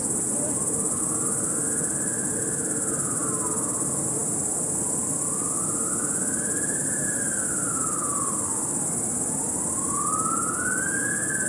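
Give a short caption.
Cicadas singing in a dense, steady, high-pitched chorus.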